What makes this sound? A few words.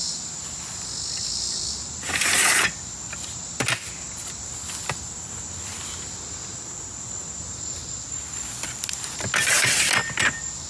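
insects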